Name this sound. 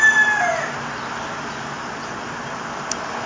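rooster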